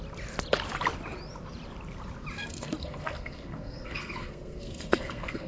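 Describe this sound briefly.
Stand-up paddle board paddle dipping and pulling through calm river water.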